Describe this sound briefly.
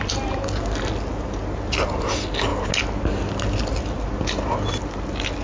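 Close-up eating sounds: a person bites into a crisp fried fish by hand and chews, with many short crunches and clicks spread through the chewing.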